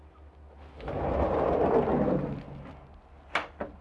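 A wooden RV interior door being moved and latched: a rumble lasting about two seconds, then two sharp clicks of its latch near the end.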